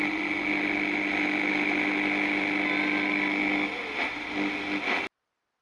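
A car engine running with a steady hum. A few sharp clicks and dips come about four to five seconds in, then the sound cuts off suddenly.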